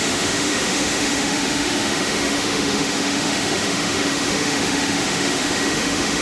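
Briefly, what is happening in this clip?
IFB industrial dishwasher running: a steady rushing noise over a constant low hum, with a faint high whine, unchanging throughout.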